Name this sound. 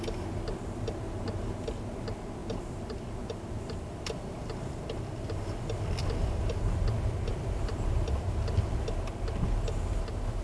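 turn signal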